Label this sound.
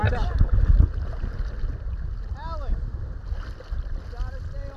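wind and water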